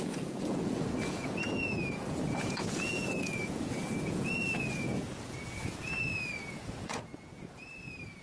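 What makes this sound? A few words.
bird call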